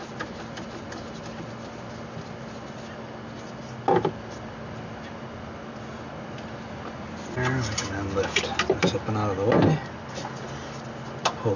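Hand tools and metal parts being handled in a golf cart's engine bay: one sharp metallic clank about four seconds in, then a cluster of clicks and knocks near the end, mixed with brief low muttering, over a faint steady hum.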